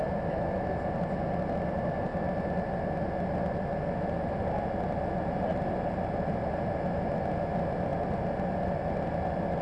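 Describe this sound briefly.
MBB Bo 105 twin-turbine helicopter in flight, heard from inside the cabin: a steady, loud drone of engines and rotor with a steady whine over it.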